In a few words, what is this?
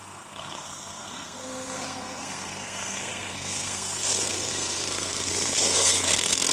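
model airplane engine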